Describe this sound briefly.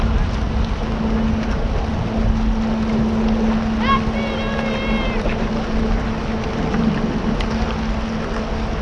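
Great Lakes bulk freighter Mesabi Miner's diesel engines running as she moves through broken ice: a steady, even drone.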